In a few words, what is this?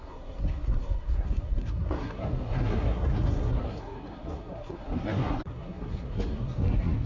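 wind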